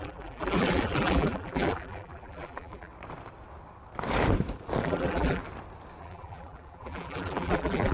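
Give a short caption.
Berghaus Cheviot 2 tent flysheet rustling and crinkling as it is lifted, shaken out and unfolded, in several short spells.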